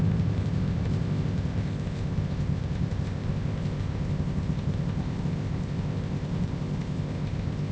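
Steady low rumble inside a moving car's cabin: tyres on a wet road and the engine at cruising speed.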